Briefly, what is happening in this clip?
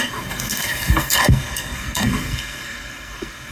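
Eggshell fragments clicking and clinking on a porcelain plate as a hard-boiled egg is peeled, in scattered bursts.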